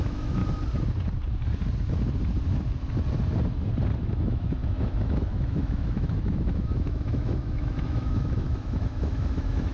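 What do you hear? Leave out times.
BMW R1150GS's boxer twin engine running steadily under way, heavily buffeted by wind on the microphone.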